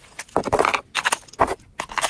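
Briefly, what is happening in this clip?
Irregular plastic clicks, knocks and rattles with brief rubbing, from a toy RC car and its steering-wheel remote being handled.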